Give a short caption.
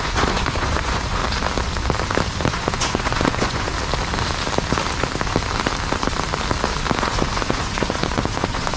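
Steady rain, with many sharp taps of drops striking an umbrella held overhead.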